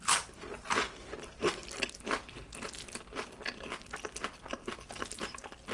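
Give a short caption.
Eating sounds at close range: a spoon clinking and scooping rice in a glass bowl with chewing.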